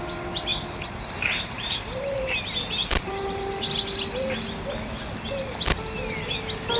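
Songbirds chirping in short, scattered calls, over a few faint held tones. Two sharp knocks cut through, a loud one about three seconds in and a softer one about five and a half seconds in.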